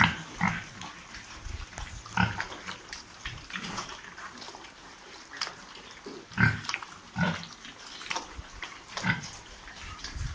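Young white pigs grunting as they feed at a trough, in short separate grunts about every second or two. The loudest grunts come just after the start and about two-thirds of the way through.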